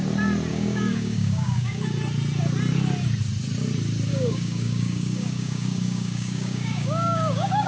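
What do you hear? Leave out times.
Small ATV engine running as the quad is ridden.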